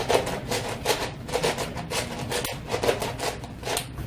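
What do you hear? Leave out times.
Speed cube being turned fast by hand.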